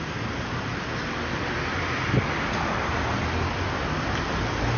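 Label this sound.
vehicle engine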